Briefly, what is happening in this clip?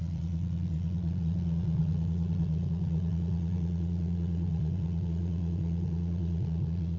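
1998 TVR Chimera's Rover-derived V8 cold-started.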